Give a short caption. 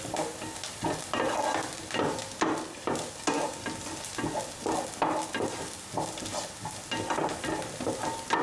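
A spatula stirring sliced onions, shallots and garlic being sautéed in a little oil in a pan.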